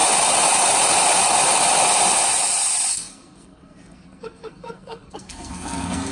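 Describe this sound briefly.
Waterjet cutter's 60,000 PSI nozzle firing pure water at full pressure onto a coffee pod and mug.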